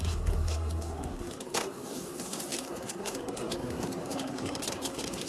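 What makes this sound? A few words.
car interior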